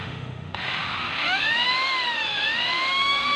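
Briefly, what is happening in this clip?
Electric hand drill boring into a metal carburetor body held in a vise.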